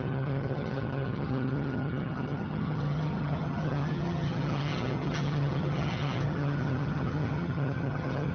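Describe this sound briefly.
Scania CityWide LF 18 compressed-natural-gas articulated bus heard from inside the passenger cabin while under way: the engine and drivetrain run with a steady hum over road noise.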